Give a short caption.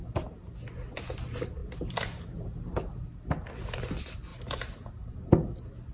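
Pages of a thick hardcover art book being turned by hand, one after another: a quiet run of short papery swishes and flaps, a couple of them sharper slaps.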